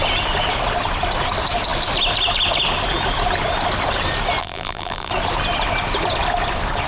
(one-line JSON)
{"title": "Dlouhý Důl, Krásná Lípa, Czechia - Ptáci a potok", "date": "2020-05-10 07:21:00", "description": "Ptačí sněm snímaný u potoka.. nahráno na ZOOM H6", "latitude": "50.92", "longitude": "14.47", "altitude": "373", "timezone": "Europe/Prague"}